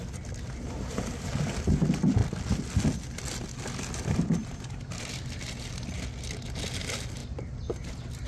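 Plastic wrapping crinkling and rustling as plastic-bagged car headlights are handled and lifted out of a cardboard box, with a few louder knocks of handling in the first half.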